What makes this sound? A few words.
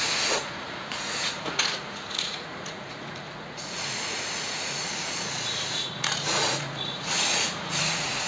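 spray paint can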